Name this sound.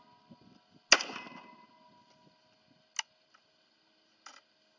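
rifle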